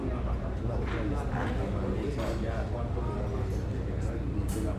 Cra., Sabaneta, Antioquia, Colombia - Café Zendaya Studio
Café Zendaya Studio en la parte de afuera, en un día nublado.
Sonido tónico: Conversaciones, pájaros.
Señal sonora: Batidoras, licuadoras, tazas.
Se grabó con una zoom H6, con micrófono XY.
Tatiana Flórez Ríos - Tatiana Martínez Ospino - Vanessa Zapata Zapata